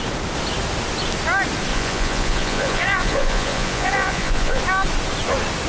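A dog giving several short, high-pitched yipping barks, roughly one a second, over a steady outdoor hiss.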